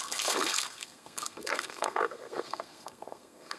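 Small snapper splashing at the surface as it is lifted from the water, followed by a few sharp knocks and taps as the fish is handled on the kayak for unhooking.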